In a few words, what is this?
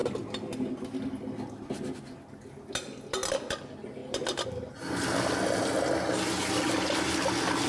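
water tap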